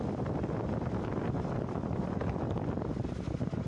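Loud, steady din of a crowded room, heavy with low rumble.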